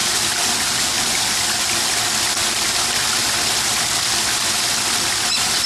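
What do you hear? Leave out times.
Water running steadily as a full, even hiss.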